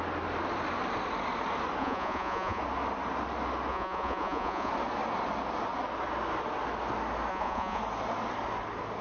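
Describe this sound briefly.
Road traffic going past steadily, with the hum of engines swelling and fading.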